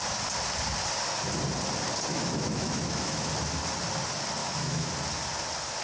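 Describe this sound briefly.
Heavy rain falling steadily.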